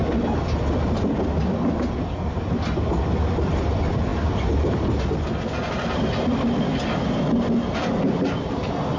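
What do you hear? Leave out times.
Narrow-gauge railway carriage running along the track: a steady rumble of wheels on rails, with occasional clicks from the rail joints.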